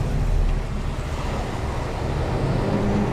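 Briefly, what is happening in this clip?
Mercedes Antos 1824 lorry's diesel engine running, a steady low rumble heard from inside the cab with an even hiss over it.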